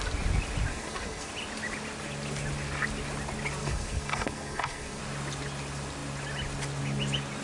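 A crowd of Rouen ducklings peeping, with many short scattered calls and a few sharp ticks, and some low rumbling in the first second. A steady low hum starts about two seconds in.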